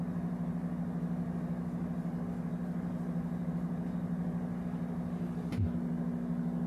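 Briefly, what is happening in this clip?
A steady low two-tone hum.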